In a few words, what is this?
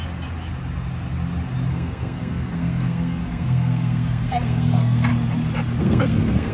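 dog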